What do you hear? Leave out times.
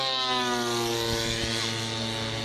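Radio-controlled model airplane flying past, its motor and propeller making a steady, high buzz.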